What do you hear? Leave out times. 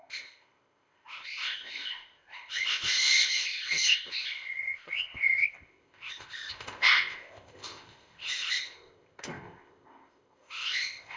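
Caged parrots squawking over and over in harsh calls, with a couple of short whistles among them.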